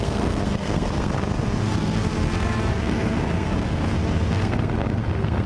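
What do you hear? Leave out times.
DJI Phantom 2 quadcopter's electric motors and propellers in flight, a loud steady buzzing whine picked up by the onboard GoPro, its pitch shifting slightly now and then as the motors change speed.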